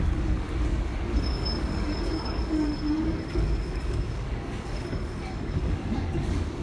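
Hong Kong double-decker tram running along its street tracks, heard from inside the car: a steady low rumble of wheels on rail. From about a second in until near the end there is also a thin, high-pitched whine.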